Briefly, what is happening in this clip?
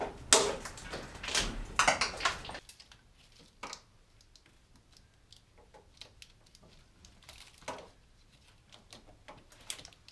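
Plastic zip ties being cut off wiring.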